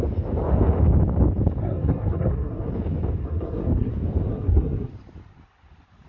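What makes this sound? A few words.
wind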